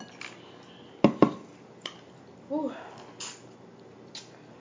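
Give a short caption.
Close-up eating sounds from a seafood boil: sharp clicks and snaps of crab shell and shrimp being peeled and bitten.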